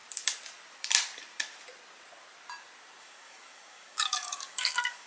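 Makgeolli poured from a plastic bottle into a thin aluminium makgeolli cup, glugging and splashing in a few short bursts about four seconds in. A couple of sharp clicks and taps from handling the bottle come earlier.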